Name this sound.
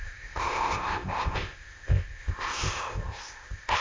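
marker pen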